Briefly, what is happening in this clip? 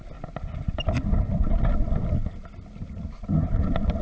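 Close handling noise on a body-worn camera's microphone: a low rumble with scattered clicks and knocks as hands and a spinning rod and reel work right against it.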